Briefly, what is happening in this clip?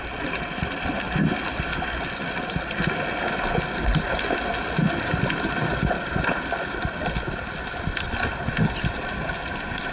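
Underwater ambience recorded by a camera: a steady hiss carrying several fixed whining tones.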